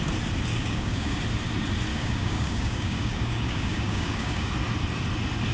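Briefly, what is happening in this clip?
Passenger train running, heard from inside the carriage: a steady low rumble with a hiss above it and a few light knocks from the wheels and car.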